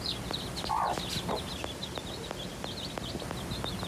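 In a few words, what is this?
chickens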